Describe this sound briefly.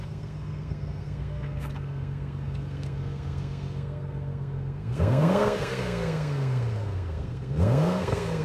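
The 2015 BMW M235i's 3.0-litre twin-scroll turbo inline-six revved in short blips while parked, dropping back to a steady idle in between. The first few revs are heard inside the cabin. The later ones are heard from behind the car at the twin exhaust tips.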